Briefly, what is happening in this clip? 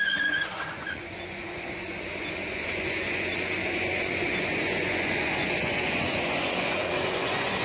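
Heavily loaded cargo truck stuck on a steep climb.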